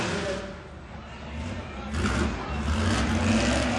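Mega truck's engine revving hard during freestyle in a dirt arena, its tyres throwing dirt. The engine note drops off about a second in, then builds back up and holds steady.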